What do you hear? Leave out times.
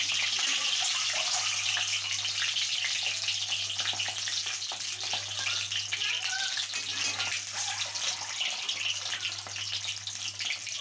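Whole boiled eggs frying in hot oil in a kadhai.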